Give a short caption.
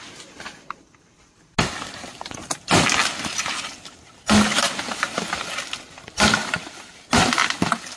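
Dry stalks and dead banana leaves being snapped and crushed by hand.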